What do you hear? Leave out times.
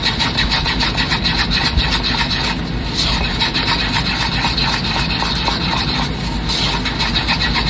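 Stir stick scraping round the inside of a paper cup in rapid, repeated strokes, mixing black pigment powder into epoxy resin.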